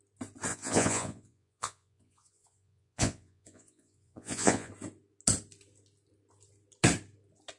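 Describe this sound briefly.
Kitchen knife cutting up a raw whole chicken on a wooden chopping board: irregular knocks of the blade against the board and short bursts of cutting through meat.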